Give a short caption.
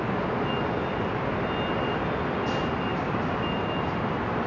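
Steady roar of dense highway traffic, tyres and engines blending into one continuous noise.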